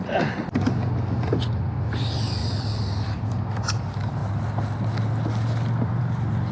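Steady low hum of the kayak's drive moving it across the water, starting about a second in, with a brief hiss a little over two seconds in.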